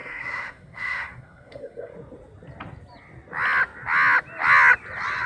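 Crows cawing: two harsh caws, then after a pause of about two seconds a run of about five caws in quick succession, the middle ones loudest.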